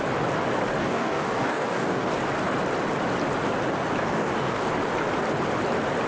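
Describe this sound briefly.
River water rushing and babbling steadily.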